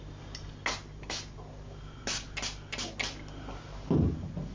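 Short squirts from a hand-held water spray bottle re-wetting watercolour paint that has dried: two single squirts, then a quick run of about five. A single loud low thump follows near the end.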